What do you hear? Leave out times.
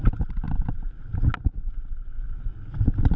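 Mountain bike descending a dirt singletrack: steady wind buffeting on the camera microphone and tyres rumbling over the dirt, with frequent rattles and knocks from the bike over bumps.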